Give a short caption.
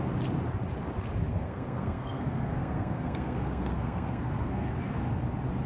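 Steady low outdoor background rumble with some wind noise on the phone microphone, and a few faint clicks.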